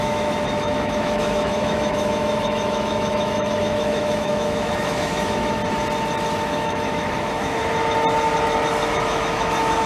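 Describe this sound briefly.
Jones & Shipman 1311 external cylindrical grinder running without load: a steady hum from its motors.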